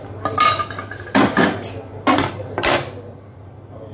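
Cutlery and dishes clinking together in a few short clatters spread over about three seconds, as food is handled or served.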